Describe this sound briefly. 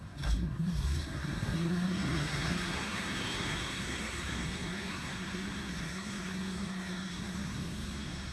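VW LT 4x4 van's engine pulling under load on a sandy off-road climb, its revs rising and falling several times.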